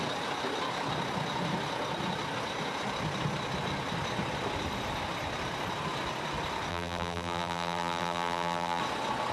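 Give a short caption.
A vehicle engine running, with a steady high whine over it.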